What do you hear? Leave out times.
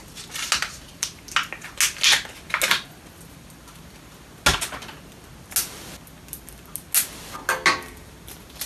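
Plastic wrapping crinkling and tearing, with scissors snipping, as the seal is cut off a small slime tub; the noises come in short, irregular bursts with scattered clicks of the plastic tub being handled.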